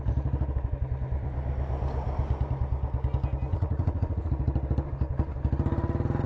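Royal Enfield Bullet Standard 350's single-cylinder engine running loud and thumping through a short bottle aftermarket exhaust while the bike is ridden. The revs pick up near the end.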